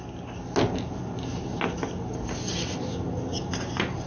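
Handling sounds of wooden cam clamp parts and a hand driver on a spoilboard: a few light, separate clicks and knocks, the sharpest about half a second in, over a faint steady low hum.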